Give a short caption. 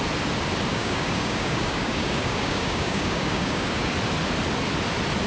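Small forest waterfall, a creek cascading steeply over rocks, giving a steady, even rush of water that does not change.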